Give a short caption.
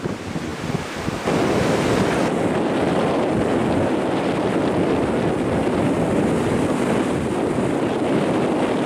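Ocean surf breaking and washing onto a sandy beach, mixed with wind buffeting the microphone.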